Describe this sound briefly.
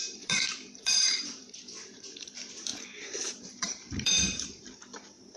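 A metal spoon clinking and scraping against a ceramic bowl while scooping rice.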